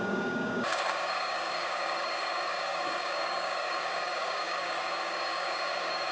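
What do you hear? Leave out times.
Scanning club light running: a steady whirring hum with a faint high tone.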